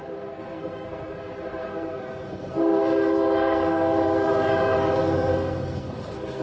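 Norfolk Southern freight locomotive's air horn sounding a chord for the grade crossing, held throughout and much louder for about three seconds in the middle as the locomotive crosses, over the low rumble of the locomotive and railcars rolling past.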